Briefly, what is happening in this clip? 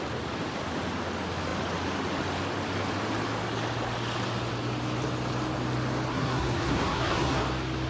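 Small waves breaking and washing up a sandy beach.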